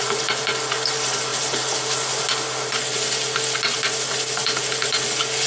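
Minced pork with chilli and garlic sizzling in hot oil in a wok while a metal ladle stirs it, with irregular clicks and scrapes of the ladle against the wok.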